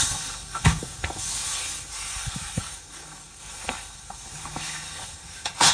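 Knocks, clicks and rubbing from someone moving through a small caravan bedroom: a sharp knock about half a second in and a louder double click near the end, with soft rubbing between.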